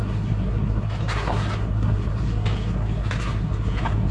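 Steady low hum of a large boat's machinery, with water splashing a few times.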